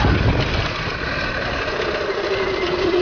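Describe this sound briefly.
72-volt Sur-Ron electric dirt bike with a chain drive, ridden on a dirt track.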